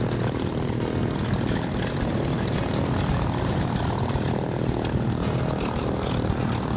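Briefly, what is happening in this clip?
B-25 Mitchell bomber's twin radial engines running steadily as it taxis past.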